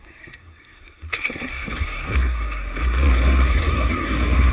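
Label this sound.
motorcycle engine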